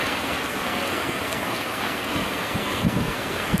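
Steady noise of a distant freight train rolling past, its double-stack cars following the diesel locomotives, with a few gusts of wind thumping on the microphone near the end.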